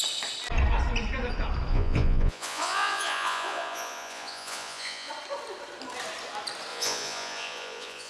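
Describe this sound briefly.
A futsal ball being kicked and bouncing on a wooden sports-hall floor, sharp knocks that echo in the large hall, with players shouting and calling to each other.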